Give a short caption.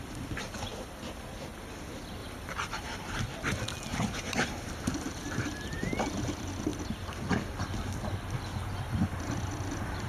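A Caucasian Shepherd puppy and a Spanish Mastiff romping together on grass and dirt: irregular thuds and scuffles of paws and bodies.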